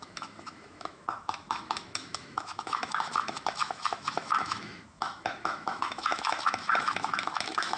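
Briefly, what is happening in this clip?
A screwdriver stirring and scraping a thick mixture in a small plastic cup.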